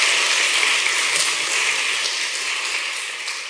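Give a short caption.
Audience applauding.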